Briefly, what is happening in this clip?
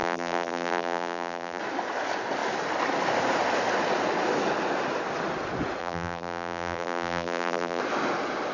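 Sea waves washing onto a rocky shore, a steady rush that swells and ebbs slowly.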